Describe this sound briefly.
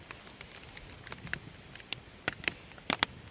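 Small wood campfire crackling, with irregular sharp pops over a faint steady hiss.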